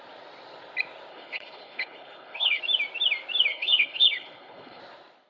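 Northern mockingbird singing: three short separate chips about half a second apart, then a quick run of about six repeated slurred notes, over a steady outdoor background hiss that cuts off near the end.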